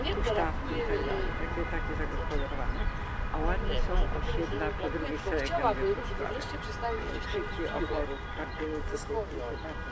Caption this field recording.
Birds Radio sound installation by Might Group during Survival 2011